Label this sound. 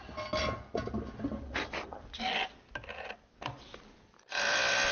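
hammer drill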